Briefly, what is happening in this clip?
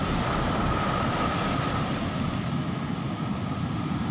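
Ocean surf breaking and washing up a sandy beach: a steady, noisy rush with a deep rumble.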